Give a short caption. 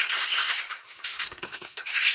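Metal on metal from a steel sauna stove and its firebox door being moved and fitted: a string of clinks, knocks and scrapes, some with a short ring.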